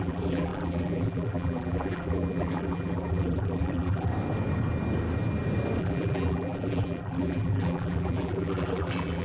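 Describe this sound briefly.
Freight train of loaded flatcars rolling past close by: a steady heavy rumble of steel wheels on the rails, with scattered clicks and clacks. A thin, steady high tone runs through it.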